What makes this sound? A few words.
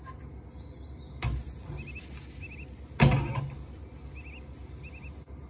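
gas igniter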